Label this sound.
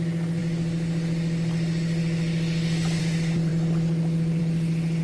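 ship engine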